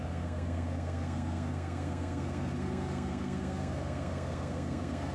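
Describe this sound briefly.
Western Star vacuum truck's Weichai diesel engine running steadily, a deep, even drone with a low hum and a constant pitch.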